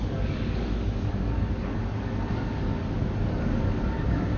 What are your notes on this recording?
early evening in a Prague passage way.